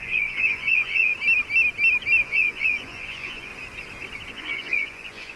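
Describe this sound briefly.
A flock of coastal waterbirds calling in a dense, continuous chorus of quick repeated calls, swelling louder in several stretches, over a faint background of wind and open-shore noise.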